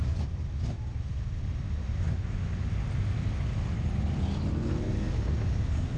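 Motorcycle engines rumbling low and steady, heard from a moving motorcycle. About four seconds in, one engine revs up, rising in pitch.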